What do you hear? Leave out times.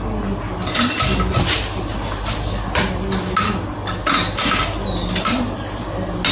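Metal clicks and clinks from a socket wrench on an extension bar, worked in short runs as bolts are tightened into a Hyundai Atos engine block.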